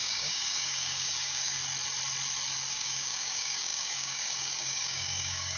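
Portable car tyre-inflator air compressor running steadily, its electric motor and piston pump giving an even hum with a hiss. Although the motor runs, it pumps no air and builds no pressure, which the owner puts down to a worn O-ring.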